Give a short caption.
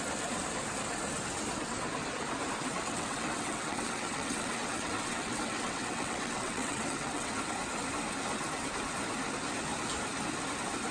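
Yongwon SP300 cone crusher (M type) running at 1050 rpm under load, crushing rock fed into its bowl, along with the plant's conveyors. The mechanical noise is loud, steady and unbroken.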